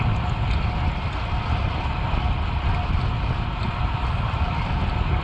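Wind rushing over the microphone and road rumble from a bicycle ridden at speed: a steady, loud rush with a heavy, buffeting low rumble.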